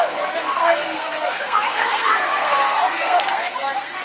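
A group of children's high voices shouting and calling out over one another.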